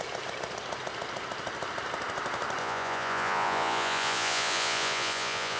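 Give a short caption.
Rail speeders (small motor track cars) running along the track, their small engines popping with a fast, even beat.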